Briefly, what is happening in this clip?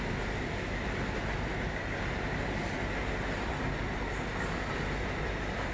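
Freight train of container wagons rolling past: a steady rumble of wheels on rail with a faint steady whine.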